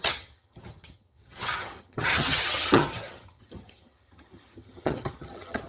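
Cardboard packaging and plastic toy parts being handled: a loud rustle just after one and a half seconds in ends in a sharp knock, and light clicks and taps follow later.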